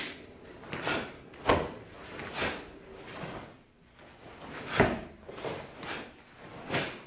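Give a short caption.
Sharp snaps and thuds of a karate kata performed barefoot on foam mats: the cotton gi snapping with each strike and block, and feet stamping and sliding on the mat.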